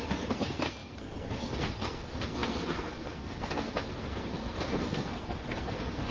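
Passenger train coach running at speed, heard from the window: a steady rumble of wheels on rails with an irregular clickety-clack of clicks and knocks as the wheels pass over the track. There is a brief dip in loudness about half a second in.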